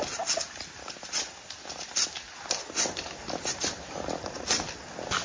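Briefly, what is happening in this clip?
Hand vegetable peeler scraping the skin off a cassava root in quick, irregular strokes.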